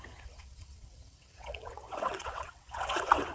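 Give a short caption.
Water sloshing and splashing in short, irregular bursts, with quieter stretches between, as it is stirred during net fishing.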